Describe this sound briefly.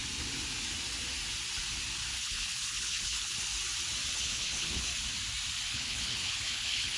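N scale model trains running on plastic roadbed track: a steady hissing whir from the small motors and rolling wheels.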